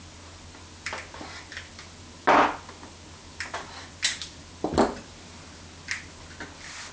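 Red plastic spring clamps being released and pulled off a wooden jig fence: a string of sharp clicks and knocks. The loudest comes about two seconds in, and another about four and a half seconds in.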